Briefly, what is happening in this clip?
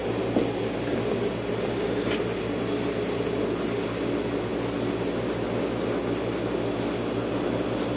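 Aquarium filter motor humming steadily over a faint hiss.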